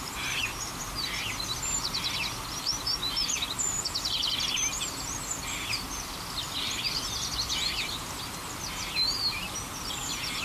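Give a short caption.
Small birds chirping and singing without a break, many calls overlapping at once, over a faint steady background noise.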